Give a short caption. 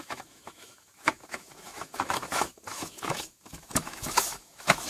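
Cardboard firework boxes and plastic packaging being handled: irregular rustling, scraping and knocking as items are picked up and set down.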